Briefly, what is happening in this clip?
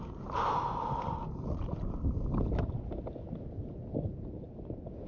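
Sea water sloshing around an inner-tube fishing float, with wind on the microphone.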